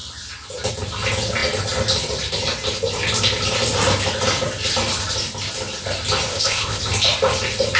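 Water running and splashing, over a steady low hum.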